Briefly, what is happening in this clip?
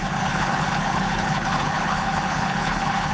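Claas Lexion 740 combine harvesting corn, heard from inside the machine: a loud, steady machinery drone with a constant whine, over the rush of stalks and husks blowing through.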